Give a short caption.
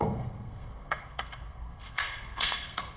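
Parts of a DSS PZD556 machine gun being fitted into the receiver during reassembly: a run of about a dozen sharp metallic clicks and knocks at irregular intervals.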